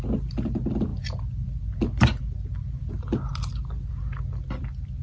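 Close-miked chewing and mouth sounds of a person eating baked chicken and soft cooked vegetables, with a plastic fork scraping and tapping the plate between bites. A sharp click stands out about two seconds in.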